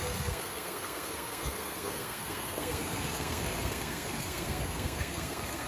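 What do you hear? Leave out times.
Very hard rain mixed with hail pouring down onto rooftops: a loud, steady, dense hiss with an uneven rumble underneath.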